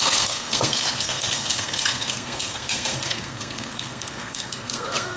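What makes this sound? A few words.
dog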